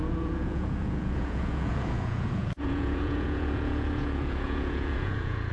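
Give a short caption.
Motorbike ridden at speed: its engine running steadily under a dense rush of wind noise on the microphone.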